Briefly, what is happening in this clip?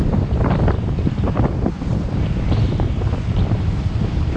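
Wind buffeting the microphone on the open deck of a moving river tour boat: a steady low rumble with the rush of the boat's wash on the water underneath.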